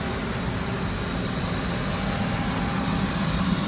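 Steady low hum and rush of air inside an airliner cabin, unchanging throughout.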